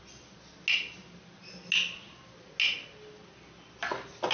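A wooden bed switch clicked three times, about once a second, then a couple of quick knocks near the end as the switch and its wires are set down.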